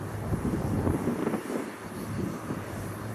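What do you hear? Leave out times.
A steady low engine drone.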